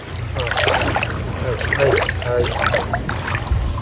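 Shallow seawater trickling at the shoreline over a steady low rumble, with short stretches of people's voices in the background.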